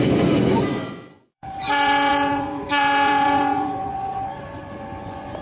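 A passing train's carriages rumble and clatter on the track, fading out about a second in. Then a distant approaching CC206 diesel locomotive sounds two horn blasts about a second apart, the second dying away slowly; this is the semboyan 35 horn signal.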